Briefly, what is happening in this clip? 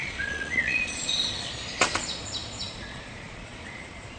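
Several songbirds singing in woodland, a continuous stream of short, high chirping and trilling phrases that overlap and vary.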